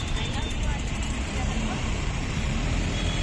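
Riding in a moving vehicle through city traffic: a steady low rumble of engine and road noise, with a faint thin high tone twice.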